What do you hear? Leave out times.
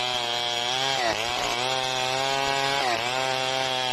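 Petrol chainsaw ripping lengthwise through a mahogany log, running at high revs under load.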